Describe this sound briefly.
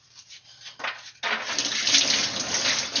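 Kitchen tap running into a stainless steel sink, the water splashing over a peeled green papaya half as it is rinsed by hand.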